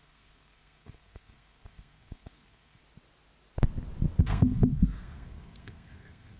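Handling noise on a lectern microphone: a few faint clicks, then about four seconds in a sudden run of low thumps and sharp knocks lasting about a second and a half, fading to a low rustle.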